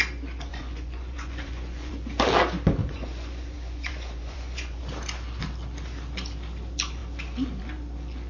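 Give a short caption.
Close-up chewing of food with the mouth closed: soft, irregular wet clicks and smacks over a low steady hum.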